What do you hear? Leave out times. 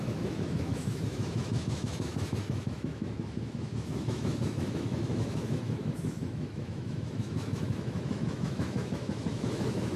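BNSF freight train cars rolling past, their steel wheels clicking over the rail joints in a rapid, steady clatter over a rumble.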